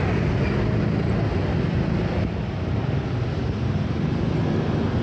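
Street traffic noise: a motor vehicle engine running close by with a low, steady drone, over a constant haze of road noise.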